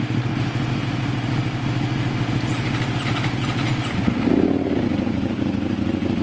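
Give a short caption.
A Ducati Panigale 899's Superquadro L-twin idling steadily.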